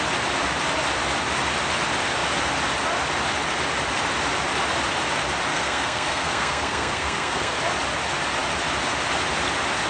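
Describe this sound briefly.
Steady rain falling: an even, unbroken hiss that keeps the same level throughout.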